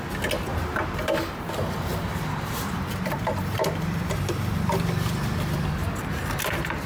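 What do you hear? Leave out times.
Scattered clicks and knocks of hand tools and engine parts being handled during engine reassembly, over a low steady hum.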